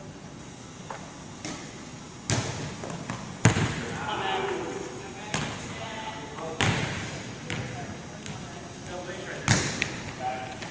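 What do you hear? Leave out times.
Volleyballs being struck and bouncing on a hardwood gym floor: about eight or nine sharp slaps and thuds at irregular intervals, each echoing in the large hall, with faint voices underneath.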